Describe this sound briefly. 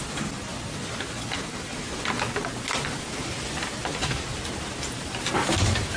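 A baby monkey rummaging in plastic bags on a wooden wardrobe shelf: faint, scattered crinkles and clicks.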